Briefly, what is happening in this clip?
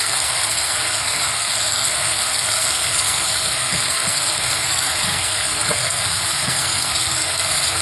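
Chopped vegetables (tomato, carrot, onion, scallion and thyme) sizzling steadily in an aluminium pot on the stove, with a few faint crackles.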